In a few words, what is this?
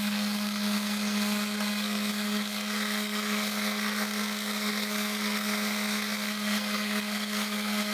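sander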